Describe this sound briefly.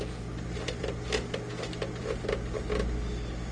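Shop-towel rag, wet with paint, rubbed and twisted over a hollow ABS plastic Stormtrooper armor piece, with scattered light clicks and knocks as the plastic is handled. A steady low hum runs under it.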